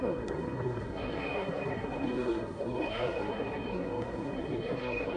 Ungelt Square - Ungelt at noon
Combination of Bells at Ungelt square, Sunday 12 pm
Staré Město, Praha-Praha, Czech Republic, 12 April 2015, 12:00